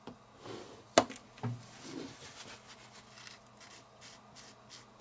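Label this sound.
fishing reel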